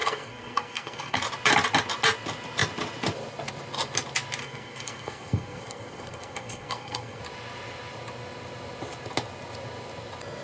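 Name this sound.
plastic parts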